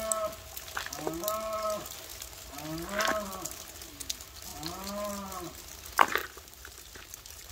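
Cattle mooing: four short calls, each under a second and rising then falling in pitch, about every one and a half seconds. A single sharp tap comes about two-thirds of the way through.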